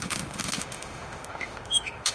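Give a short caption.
A hi-lift farm jack being worked to drive a log onto a scrap-metal splitting wedge: irregular sharp clicks and knocks from the jack, with the wet red oak cracking and splitting as it is forced apart.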